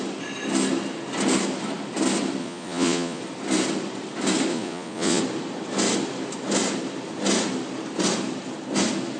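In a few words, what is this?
wire granulator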